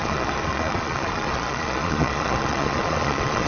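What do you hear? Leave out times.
Ruud outdoor air-conditioning condensing unit running, its condenser fan and compressor giving a steady fan rush and hum.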